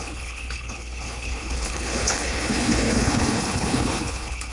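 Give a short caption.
A scissor blade dragged along the packing tape on a cardboard box, slitting the seam open.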